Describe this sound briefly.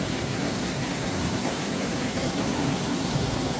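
A small mountain stream splashing over rocks in a little cascade.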